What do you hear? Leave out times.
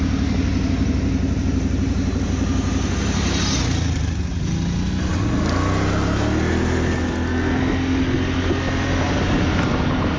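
ATV engines running while riding a dirt trail, loud and continuous, the engine pitch rising and falling several times as the throttle opens and closes.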